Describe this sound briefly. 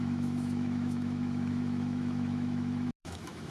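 Off-road 4x4 engines idling steadily, with a low even hum.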